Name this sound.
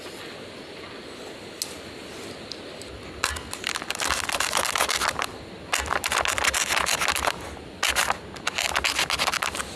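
cookware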